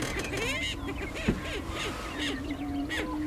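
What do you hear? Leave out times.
A lek chorus of male greater prairie chickens.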